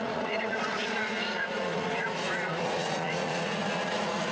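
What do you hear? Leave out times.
A field of racing kart engines heard from trackside, several droning at once and rising and falling in pitch as the karts accelerate and brake through the corners.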